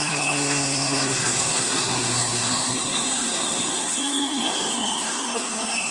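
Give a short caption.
Bosch WFF2000 washing machine's drum motor coasting down from a spin.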